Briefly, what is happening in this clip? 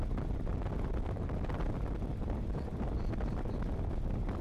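Loud, steady wind buffeting on the microphone of a camera riding in a moving vehicle, with the vehicle's running noise underneath.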